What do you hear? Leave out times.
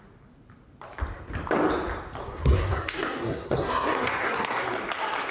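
Table tennis ball clicking off bats and table in quick strikes.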